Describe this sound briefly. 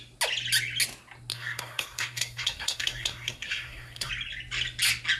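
Pet budgerigars (parakeets) chattering and warbling without a break: a quick run of chirps and squawks with many sharp clicks mixed in.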